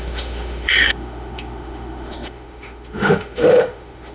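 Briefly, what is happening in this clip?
Eggs cracked one after another on a glass mixing bowl.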